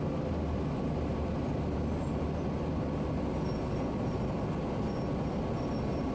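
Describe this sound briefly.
Inside a moving 2010 Orion VII NG city bus: steady engine drone and road noise, with the engine note shifting slightly as the bus drives on.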